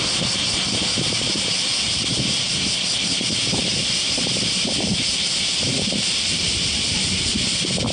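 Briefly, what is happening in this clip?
A steady, high-pitched, finely pulsing chorus of small calling animals.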